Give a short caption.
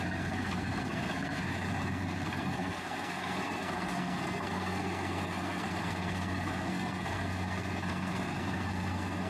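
Kubota DC-70 rice combine harvester's diesel engine running steadily as the machine harvests, a low hum over mechanical noise.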